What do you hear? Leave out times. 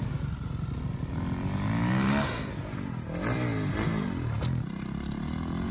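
Dirt bike engine revving, its pitch climbing and falling again and again as the throttle is opened and closed around the track and up to a jump.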